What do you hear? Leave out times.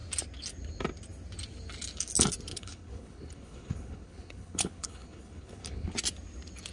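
Domino tiles clicking and clacking against one another as hands shuffle them and draw them from the pile on a bedspread. The clicks are irregular.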